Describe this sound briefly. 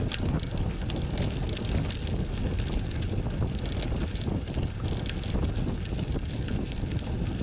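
Wind buffeting the action camera's microphone on a moving road bike, a steady low rumble mixed with tyre and road noise.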